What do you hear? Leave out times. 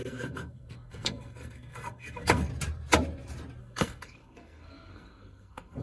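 Plastic clicks and rubbing as a power adapter is plugged into a power strip and the cables around it are handled.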